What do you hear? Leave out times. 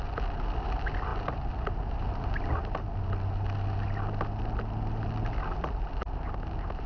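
Triumph TR5's 2.5-litre straight-six engine running while driving on a wet road, heard from inside the car, with tyre and wind noise and rain ticking on the windscreen. The engine note shifts in pitch a few times as the speed changes.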